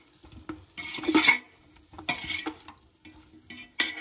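Metal spoon stirring and scraping potato and cauliflower pieces in masala inside an aluminium pressure cooker. Two main scraping strokes come about a second apart, with a few light clicks of the spoon against the pot.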